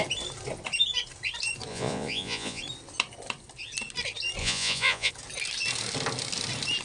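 Zebra finches calling with many short, squeaky beeping chirps, scattered and overlapping, over a light patter of the birds splashing in shallow water dishes.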